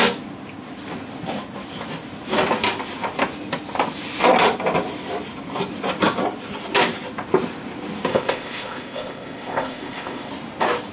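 Plastic lid of an Aquael Leddy 60 aquarium, with its built-in LED light tube, being picked up and handled: scattered hard clicks and knocks of plastic, the sharpest near the start, with softer rubbing between.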